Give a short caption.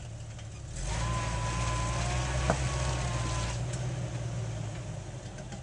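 Rock-crawling Jeep Wrangler's engine idling.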